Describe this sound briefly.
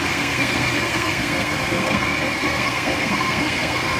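Flashforge Dreamer 3D printer running mid-print: a steady whir with short tones that keep changing pitch as the print head moves over the layer.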